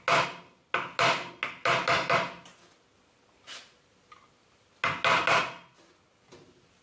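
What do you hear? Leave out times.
Hammer tapping a round punch to bend new metal lock tabs over the flats of the rear sprocket nuts: sharp metallic taps, each ringing briefly, in quick clusters of several blows with short pauses between.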